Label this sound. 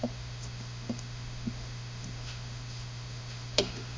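glue stick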